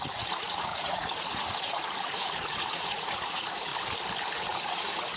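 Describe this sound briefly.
Water running and trickling steadily.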